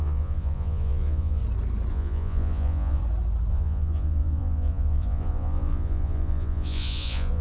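Fishing boat's engine running with a steady low drone, and a brief hiss near the end.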